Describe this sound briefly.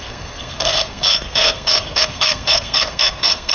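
Hand ratchet wrench on an extension.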